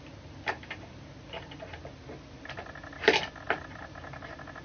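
Small plastic clicks and taps from a GoPro Hero 8 being handled and fitted into its mount, the loudest click a little past halfway. A faint fast ticking runs through the second half.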